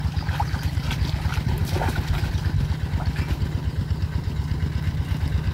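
A small engine running steadily at low speed: a fast, even, low thudding pulse.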